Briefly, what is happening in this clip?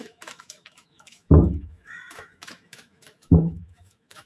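A tarot deck being shuffled by hand: cards rustling and sliding against each other in short bursts.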